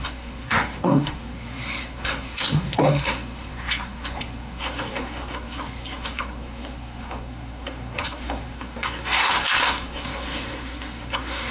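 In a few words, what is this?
hand drill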